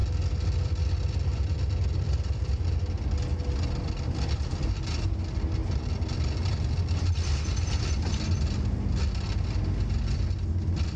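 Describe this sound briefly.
Scania N230UD OmniCity bus's 9-litre five-cylinder diesel heard from inside the passenger saloon while under way: a steady low engine drone with road and tyre noise over it. Faint whines rise and fall with changes in speed, with a mild growl.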